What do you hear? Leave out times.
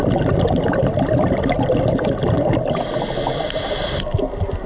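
Underwater breathing through a scuba regulator.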